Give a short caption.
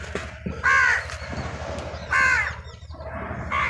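Birds calling in the background.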